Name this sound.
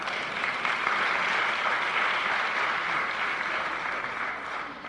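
applause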